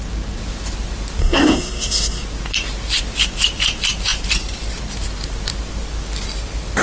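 A run of small sharp metal clicks and taps as a brass embossing stamp is handled and screwed onto its wooden-handled holder. Near the end a steady hiss starts: a pen-style butane heater running as the stamp is held over it to heat.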